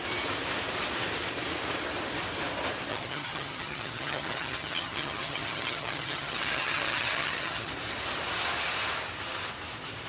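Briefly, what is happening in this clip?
Freight train of covered steel-coil wagons rolling past at close range.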